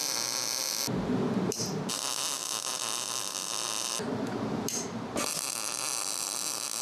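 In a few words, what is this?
MIG welder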